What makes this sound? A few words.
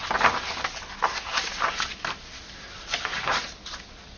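book pages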